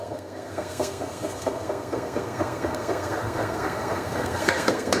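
Hand-cranked four-frame stainless-steel honey extractor spinning steadily, its drum and crank gearing making a continuous mechanical whir, with a few sharp clicks near the end.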